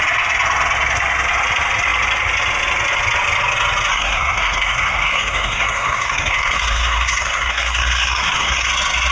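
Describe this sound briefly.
DCC sound decoder in a model Class 26 diesel locomotive playing its engine sound through the model's small speaker.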